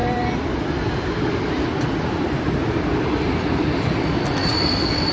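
Bird-feed vending machine's dispensing mechanism running steadily as it delivers a paid portion of feed into its chute, with a thin high whine joining about four and a half seconds in.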